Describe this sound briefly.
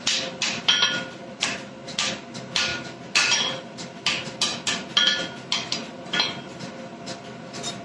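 Hand forging of hot steel on an anvil.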